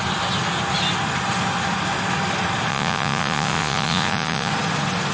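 Fiat Agri combine harvester running steadily in a rice crop, a dense, even machine noise that holds level and does not change.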